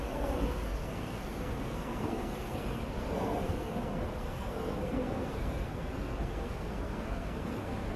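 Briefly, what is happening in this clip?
Steady city ambience: a continuous hum of road traffic with low rumble.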